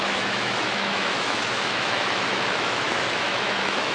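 Steady static hiss from a CB radio receiver tuned to channel 28, with a faint low hum under it.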